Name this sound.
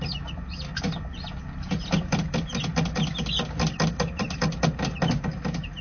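chick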